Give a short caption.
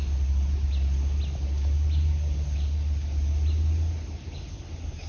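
Background ambience.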